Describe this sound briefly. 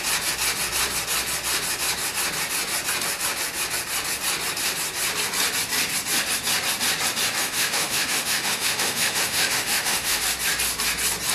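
Sandpaper on a hand sanding block rubbing back and forth over body filler on a Lada Niva's steel front wing, in quick, even strokes with a few brief pauses.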